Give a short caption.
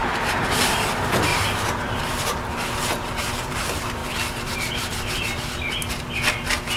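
Paper shop towel rubbed over the plastic top of a car battery, dry-wiping off loose dirt: a continuous scrubbing rustle in uneven strokes.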